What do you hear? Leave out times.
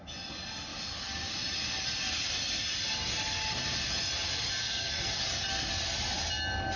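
EMD GP38-2 diesel locomotive's air horn sounding for a grade crossing.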